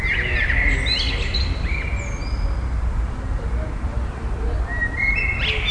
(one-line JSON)
{"title": "Wik, Kiel, Deutschland - Evening in the courtyard", "date": "2017-05-18 19:48:00", "description": "Evening atmosphere in a courtyard of an urban residential district. Many blackbirds, some people talking and having their evening meal on their balcony. In a distance some children at play. Omnipresent traffic hum.\nBinaural recording, Soundman OKM II Klassik microphone with A3-XLR adapter and windshield, Zoom F4 recorder.", "latitude": "54.35", "longitude": "10.10", "altitude": "24", "timezone": "Europe/Berlin"}